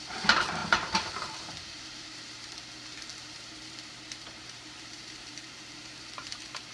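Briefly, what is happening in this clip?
White-wine sauce simmering and sizzling in a small skillet on a gas burner as it reduces to cook out the alcohol.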